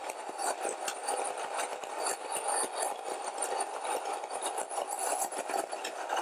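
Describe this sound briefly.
Komo Fidibus Classic electric stone grain mill running, its corundum-ceramic stones grinding dried corn kernels into meal: a steady motor hum with dense crackling of kernels being cracked between the stones.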